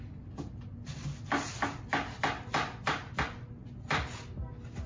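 Knife chopping through watermelon in a quick run of about seven chops, roughly three a second. Two more single chops follow, spaced apart.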